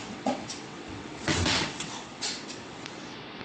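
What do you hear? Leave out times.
A handful of knocks and thumps from cats pouncing and bumping into cardboard boxes on a tiled floor during play.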